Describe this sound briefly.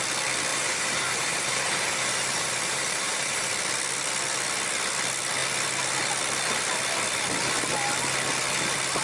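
An engine running steadily under a loud, even hiss.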